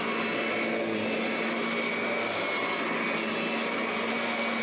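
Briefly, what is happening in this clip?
Kirby G5 upright vacuum cleaner running over carpet: mostly a steady rush of airflow from its large fan.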